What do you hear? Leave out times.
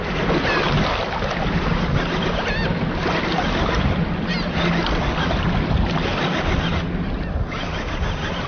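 Water sloshing against a plastic kayak hull with wind on the microphone, and seabirds calling overhead in short wavering cries.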